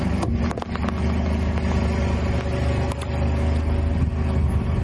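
Car engine running steadily while the car creeps forward on asphalt, a low even hum. A few sharp clicks sound about half a second in and again near three seconds in.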